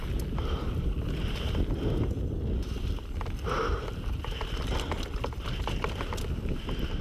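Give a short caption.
Mountain bike being ridden fast down a rough trail: heavy wind rush on the microphone, with constant rattles and knocks from the bike and tyres over the ground.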